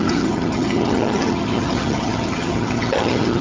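Steady kitchen background: a low, even hum under a light watery hiss, with one sharp clack a little past two and a half seconds in.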